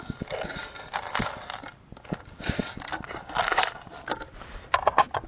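Metal spoon mixing a mass of cooked noodles in a metal camping pot, with irregular clinks, knocks and scrapes against the pot.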